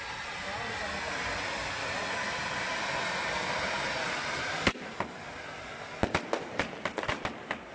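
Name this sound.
fireworks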